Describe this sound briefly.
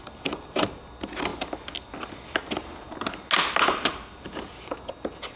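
Plastic trim tool prying at a BMW F10 rear-door sunshade frame, working its plastic retaining clips loose.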